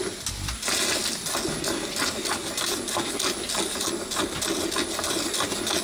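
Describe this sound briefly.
Cow being hand-milked: jets of milk squirting from the teats into a nearly full aluminium pail of frothy milk, in a fast, steady rhythm of short strokes.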